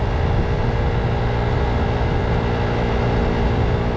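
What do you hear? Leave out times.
A scooter's motor running steadily along the road, with wind rumbling on the microphone.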